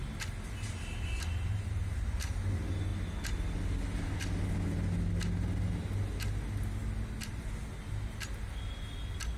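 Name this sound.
clock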